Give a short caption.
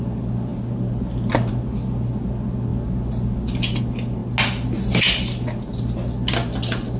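A few sharp clicks and light knocks from handling food and small kitchen items on a plastic cutting board.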